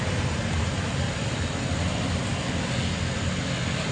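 Steady low rumbling background noise with an even hiss over it and no distinct events.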